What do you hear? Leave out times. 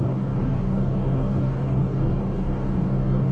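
Engine and propeller of a single-engine propeller airplane droning steadily, heard from inside the cockpit.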